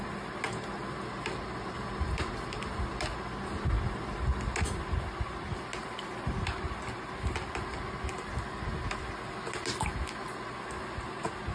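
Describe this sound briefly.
Irregular light clicks and taps, a few louder than the rest, with some low soft knocks.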